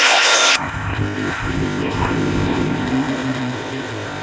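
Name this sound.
crowd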